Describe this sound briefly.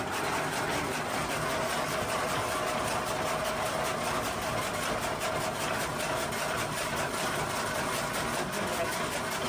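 An engine running steadily, with a fast, even, unbroken beat.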